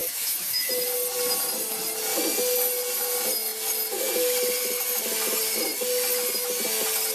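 Angle grinder grinding the steel blank of a leather head knife: a steady motor whine over a high hiss of grinding, its pitch sagging and recovering many times as the disc is pressed into the metal and eased off.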